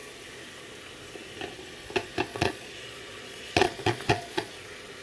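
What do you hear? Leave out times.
Beef ribs and tomato sizzling as they fry in an aluminium pressure cooker, with a spoon stirring and knocking sharply against the pot now and then.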